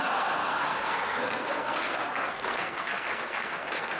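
Studio audience applauding, with laughter mixed in: a steady, dense patter of many hands clapping.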